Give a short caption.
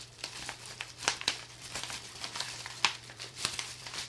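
Padded paper envelope and the foil ration pouch inside it crinkling and rustling as they are handled, in a run of scattered sharp crackles.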